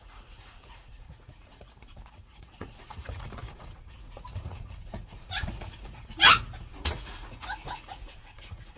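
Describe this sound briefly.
Puppies playing: panting and scuffling, with many small clicks and rustles.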